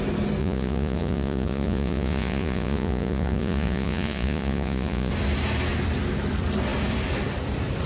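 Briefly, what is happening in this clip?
City street traffic: motor vehicles running and passing.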